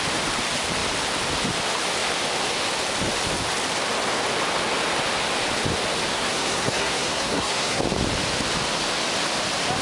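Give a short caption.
Ocean surf breaking and washing over the shallows in a steady rush, with wind buffeting the microphone in low rumbles.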